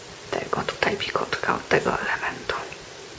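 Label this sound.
whisper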